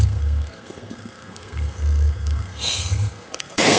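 A dog sniffing and licking at a hand, faint, with a few low bumps of handling on the microphone. Near the end, heavy pouring rain starts abruptly and becomes the loudest sound.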